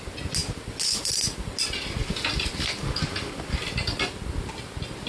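Shimano 21 Ultegra C5000XG spinning reel's drag clicking as line is pulled off the spool against a 2 kg drag setting. The clicks come in uneven spurts, a burst about a second in, scattered ticks, then another burst near the end, rather than a steady run: the jerky, unsteady drag release that the owner finds abnormal.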